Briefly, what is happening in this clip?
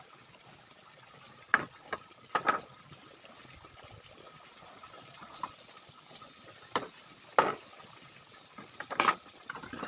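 Hollow bamboo poles knocking and clacking against each other as they are handled and laid across a bamboo frame: irregular sharp knocks, some in quick clusters, with pauses between. A faint steady high-pitched hum runs underneath.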